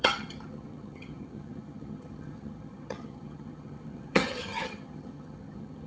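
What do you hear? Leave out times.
Serving spoon clinking against a pot and plate as cooked black beans are dished out. There are three sharp clinks.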